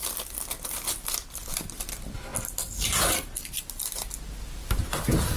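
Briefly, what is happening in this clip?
Adhesive tape being peeled off the edge of a tray: a string of irregular short rips and crinkles.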